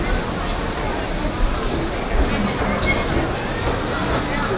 大隆路黃昏市場, Nantun Dist., Taichung City - Walking in the traditional market
walking in the Evening market, Traffic sound
Taichung City, Taiwan, 29 April 2017